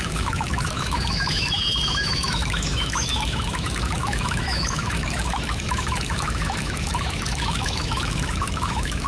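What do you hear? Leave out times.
Small stream of water trickling and splashing over wet needles and rock, with a few short high whistles over it now and then.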